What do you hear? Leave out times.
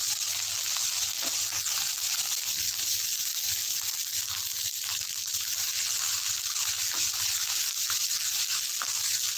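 Fried rice sizzling in a hot wok as it is stirred and tossed with a spatula, with light scrapes of the spatula on the pan.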